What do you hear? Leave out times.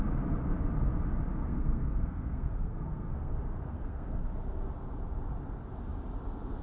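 Toyota Yaris driving on the road: steady tyre, road and engine noise picked up by a microphone outside the car on the rear hatch.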